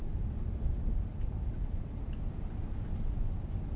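Steady low rumble of a Scania S500 truck's engine and road noise, heard inside the cab while driving.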